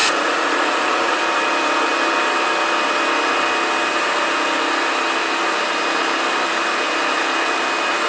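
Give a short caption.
Pressure washer running.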